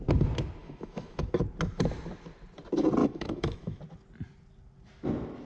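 Light plastic clicks and taps as a plastic trim removal tool works at the plastic trim of a car's rear door panel, with a short rustling noise near the end.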